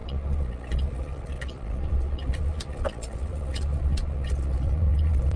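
Car being driven, heard from inside the cabin: a steady low road and engine rumble, with scattered light ticks and rattles.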